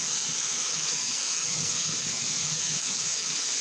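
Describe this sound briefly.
Steady rain falling at night, an even hiss with no thunder.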